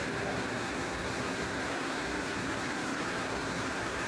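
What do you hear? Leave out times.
Artificial rock waterfall pouring into a swimming pool.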